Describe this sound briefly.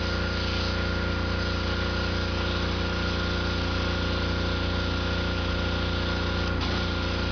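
Pressure washer running steadily, its engine droning without a break under the hiss of the high-pressure spray jet striking concrete paving.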